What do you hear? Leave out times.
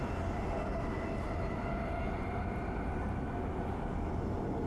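Bombardier B-series electric multiple unit heard from inside the carriage while running between stations: a steady rumble of wheels on track with a steady high tone over it.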